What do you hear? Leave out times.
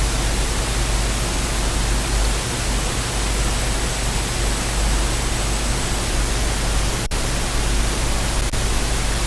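Loud, steady static-like noise.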